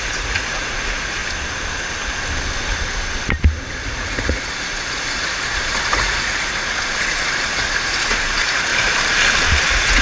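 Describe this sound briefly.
Fast river current rushing and splashing around a whitewater kayak as it is paddled downstream, with paddle blades dipping into the water. A few sharp knocks stand out.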